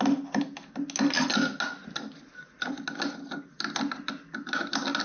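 A steel 5C collet being slid into a Hardinge 5C index head and turned to find its key slot: a run of irregular metal-on-metal clicks, taps and scrapes.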